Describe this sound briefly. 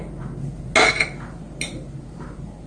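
A metal fork clinking and scraping against a ceramic plate while twirling noodles: four sharp clinks and a lighter one, spread unevenly.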